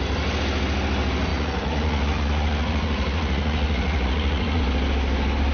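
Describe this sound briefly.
Honda NC750X's parallel-twin engine idling steadily in neutral.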